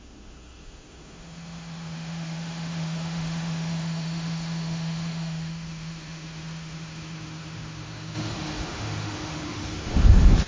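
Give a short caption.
Outdoor ambience.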